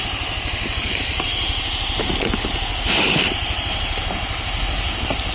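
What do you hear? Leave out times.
Hand-held hot-air welding gun blowing a steady hiss with a low hum under it as it heats the seam of a plastic geomembrane liner.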